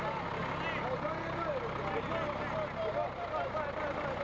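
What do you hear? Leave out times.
Diesel engine of a water-tanker truck idling steadily under many people talking.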